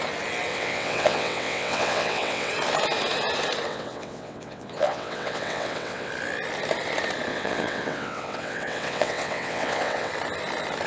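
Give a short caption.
Electric hand mixer running, its beaters whisking egg yolks and sweetened condensed milk in a glass bowl. The motor's whine wavers in pitch, with small clicks of the beaters against the bowl.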